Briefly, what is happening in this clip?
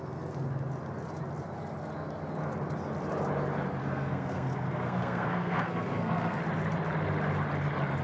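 Spitfires' V12 piston aero engines droning as the fighters fly their display overhead.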